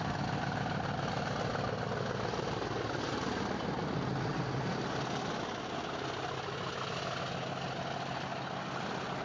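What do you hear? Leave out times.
Diesel locomotive hauling a passenger train.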